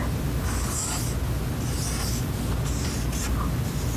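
Felt-tip marker writing on a paper flip chart: about four short, faint strokes, roughly one a second, as digits are written out.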